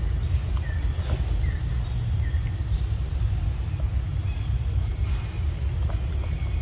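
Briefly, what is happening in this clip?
Steady high-pitched drone of insects, over a low constant rumble.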